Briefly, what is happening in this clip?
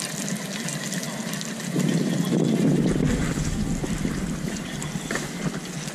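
Fish deep-frying in a pot of hot oil on a propane burner: a steady sizzle with scattered little pops of grease.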